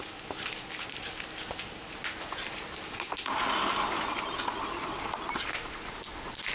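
Senegal parrot's beak cracking and picking at a peanut shell: irregular sharp clicks and crackles, with some soft rustling about halfway through.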